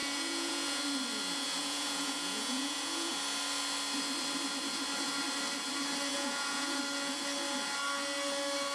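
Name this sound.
milling machine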